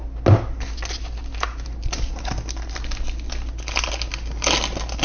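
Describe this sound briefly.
Foil trading-card pack being torn open and crinkled by hand.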